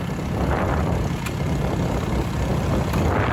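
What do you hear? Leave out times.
Motorbike engine running steadily at low road speed through a muffler that needs replacing, with wind buffeting the microphone.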